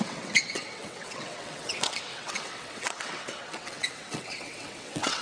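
Badminton rally: a string of sharp racket strikes on the shuttlecock, with brief shoe squeaks on the court floor, over a steady arena background hum.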